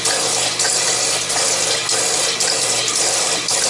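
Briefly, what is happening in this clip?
Bathroom faucet running into a sink, with irregular splashes as water is scooped up in cupped hands and splashed onto the face to rinse off soap.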